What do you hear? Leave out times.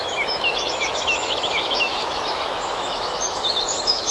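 Several small songbirds singing and calling over one another in short, repeated trills and chirps.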